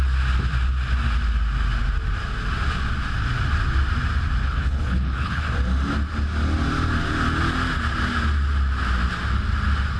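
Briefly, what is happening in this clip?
Sprint car's engine heard through a camera mounted on the outside of the car, pulling hard on a timed run: the revs climb and drop again and again through the gear changes and corners, over a heavy steady low rumble.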